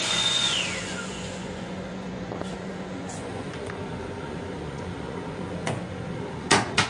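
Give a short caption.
Sounds in an M7 railcar restroom over a steady low hum of the car.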